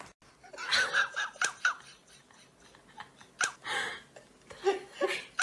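A person laughing and giggling in several short bursts.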